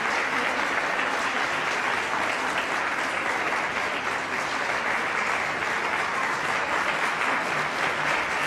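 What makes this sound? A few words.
applause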